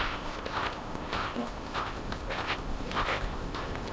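Footsteps on gravelly dirt, a step about every half second, over a steady rushing noise.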